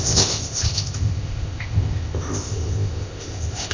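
Craft knife blade cutting through a paper template into thin 1/16-inch balsa sheet: faint, intermittent scratching, with a low steady hum beneath.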